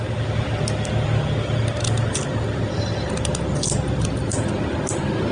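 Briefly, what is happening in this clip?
Hands rubbing and handling soaked Chinese potatoes in a steel bowl of water: wet squishing with scattered clicks and taps against the steel.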